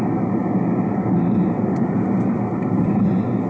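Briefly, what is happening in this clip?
Steady road and engine noise of a moving vehicle, heard from inside its cabin, muffled.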